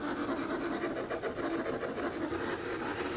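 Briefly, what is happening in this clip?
Toothbrush bristles scrubbing through a hedgehog's quills: a scratchy rasping in rapid strokes as matted food is worked out.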